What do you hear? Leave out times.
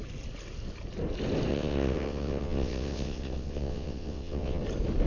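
Wind buffeting the microphone on open water: a steady low rumble.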